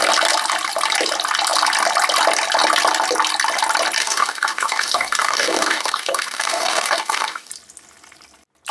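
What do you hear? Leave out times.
A man urinating into a toilet bowl: a steady splashing stream into the water.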